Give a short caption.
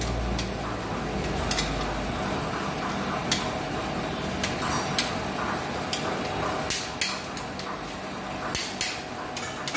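Torque wrench on the crankshaft main bearing cap bolts of a six-cylinder engine block, giving sharp metal clicks.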